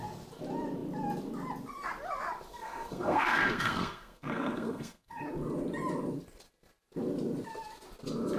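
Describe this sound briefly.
Jack Russell Terrier puppies growling and yipping as they play, with short, sharp barks breaking in again and again.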